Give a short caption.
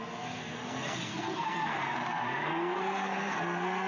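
Drift cars sliding with their tyres squealing almost without a break, while the engines rev up and down, the pitch climbing and dropping back several times.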